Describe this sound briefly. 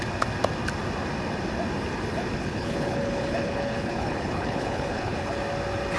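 Steady faint outdoor background noise.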